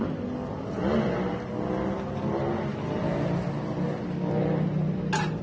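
A motor engine running steadily, rising and falling in pitch, with one short metallic clink near the end as the tin's loose wire handle swings.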